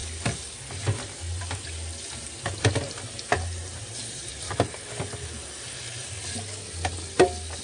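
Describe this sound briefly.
Kitchen tap running steadily into a plastic bowl of soapy water in a stainless steel sink while juicer parts are scrubbed, with scattered clinks and knocks of the plastic parts against the bowl and sink, the loudest one late on.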